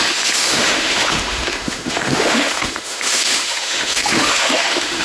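Boots wading through deep meltwater, sloshing and splashing with each slow step, about one step a second, with a sharper splash near the end.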